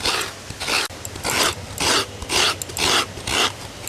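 Fresh coconut being grated by hand: about two scraping strokes a second of coconut flesh against a grater.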